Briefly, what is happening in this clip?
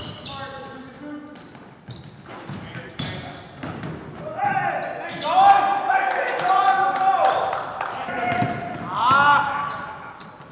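Live basketball game sounds in a gymnasium: the ball bouncing on the hardwood court, with short sharp knocks and players calling out indistinctly, all echoing in the large hall.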